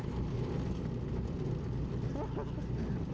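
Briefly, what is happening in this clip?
Go-kart's small engine running steadily under throttle as the kart drives around the track, heard from the driver's seat as a dense low rumble, with some wind on the microphone.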